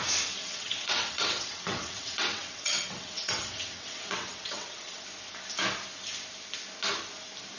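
A metal spoon stirring and scraping in a small pan of tempering (mustard seeds, curry leaves, ginger and green chillies frying in oil on a gas flame), making irregular clicks and scrapes over a faint sizzle.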